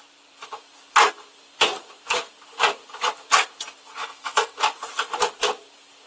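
Screwdriver turning out a screw in the bottom of a Hameg HM303 oscilloscope's case: a string of quiet clicks, one louder about a second in, then about two a second, coming quicker from about four seconds in.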